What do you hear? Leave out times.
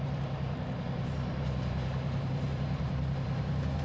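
2TE10M diesel locomotive's 10D100 two-stroke opposed-piston diesel engines working hard under load and growing steadily louder as it approaches with a freight train: the deep, roaring drone that railfans call 'medved' ('the bear'), thrown out together with a heavy plume of exhaust smoke.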